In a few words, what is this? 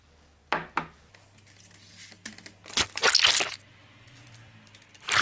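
static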